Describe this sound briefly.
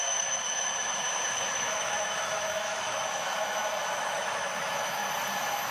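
A Shinkansen train running slowly along an underground station platform.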